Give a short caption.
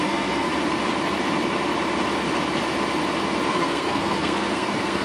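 Tractor engine running steadily at about 1850 rpm while standing still, heard from inside the cab.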